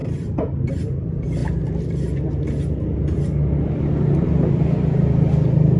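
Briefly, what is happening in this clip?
Large knife cutting fresh tongkol (mackerel tuna) on a wooden chopping block.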